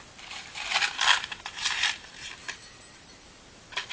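A packet of jelly beans being handled: several short rustling bursts in the first half, as beans are picked out.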